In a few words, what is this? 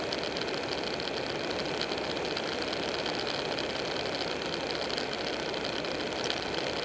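motorcycle engine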